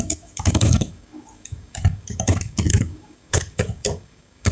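Typing on a computer keyboard: faint keystroke clicks in short, irregular clusters.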